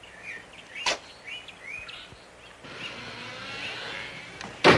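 Birds chirping in short calls, with a sharp knock about a second in and a much louder bang near the end.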